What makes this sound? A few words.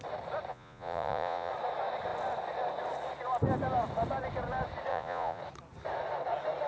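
explosion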